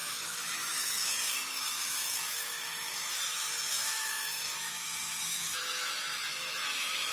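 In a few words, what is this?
woodworking machine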